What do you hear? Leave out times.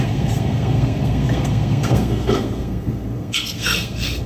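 Fork and spoon clinking and scraping against a plate and a soup bowl while eating, in irregular sharp clicks over a steady low hum.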